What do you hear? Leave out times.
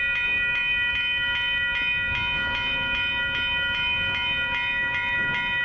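Railroad grade-crossing warning bell ringing continuously in a fast, even repeat, sounding while the crossing signals flash to warn that a train is approaching.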